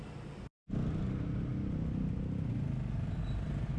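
Motor scooter underway: a steady engine drone with road and wind rumble. It cuts in abruptly about a second in after a brief dropout.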